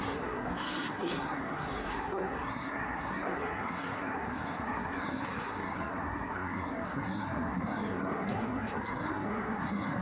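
A bird chirping over and over, short high notes about twice a second, over a steady background noise.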